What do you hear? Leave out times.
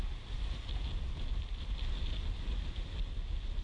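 Wind buffeting the microphone over the steady rush and splash of seawater along the hull of a sailboat under way in open sea.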